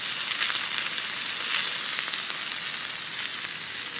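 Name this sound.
frying food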